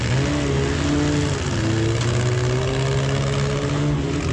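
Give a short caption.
Several junk race cars' engines revving, several at once, their pitch climbing and dropping repeatedly as they accelerate and back off.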